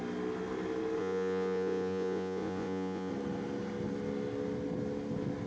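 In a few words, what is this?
outboard motor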